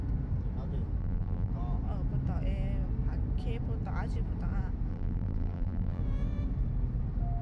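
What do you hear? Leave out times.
Inside the cabin of a moving car: a steady low rumble of engine and road noise while driving, with voices talking at times over it.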